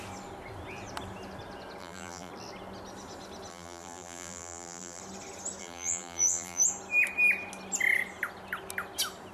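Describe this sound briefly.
Nightingale singing four phrases with pauses between them: clear repeated whistles and fast rattling trills. Fainter high chirps from other small birds run through it, over a faint steady hum.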